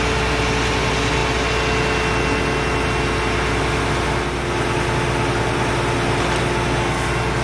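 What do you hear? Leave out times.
John Deere S660 combine running steadily at close range: an even engine hum with a steady whine from the machinery over it.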